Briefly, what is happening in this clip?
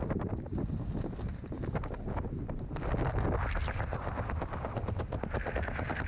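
Wind buffeting the microphone of a camera on a skydiver under an open parachute, a loud, rapid fluttering rush.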